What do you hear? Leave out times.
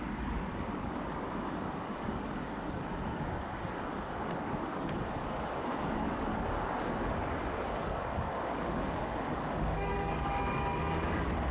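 Road traffic passing steadily on a main road.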